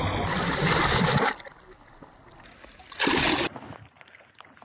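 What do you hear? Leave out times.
A largemouth bass thrashing and splashing at the surface as it is released by hand beside the boat.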